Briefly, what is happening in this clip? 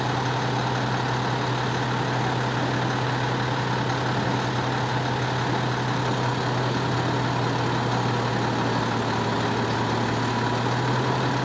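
Fire truck's diesel engine running steadily with a low, even hum while it drives the aerial ladder's hydraulics as the ladder moves.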